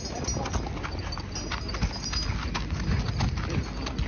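Horses walking on sandy, packed dirt: an irregular series of hoof clops from more than one horse.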